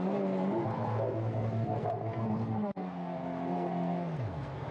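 Outboard motor of a jet-drive PVC boat running under power, its revs shifting. There is a brief gap about three seconds in, and the revs drop away near the end.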